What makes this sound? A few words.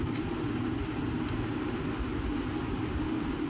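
background noise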